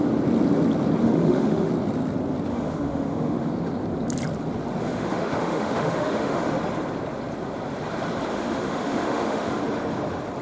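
Steady low rushing seaside ambience of wind on the microphone and lapping water, with one brief sharp click about four seconds in.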